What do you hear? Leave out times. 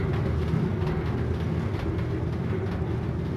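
A screw conveyor running empty, its helical flight turning on the shaft in an open steel trough. It gives a loud, steady low drone with a hum and a light continuous rattle.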